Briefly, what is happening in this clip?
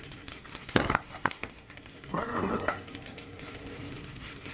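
Fried rice sizzling steadily in a large aluminium wok, slowly getting louder.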